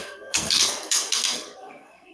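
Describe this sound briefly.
A juvenile white-rumped shama moving in its wire cage.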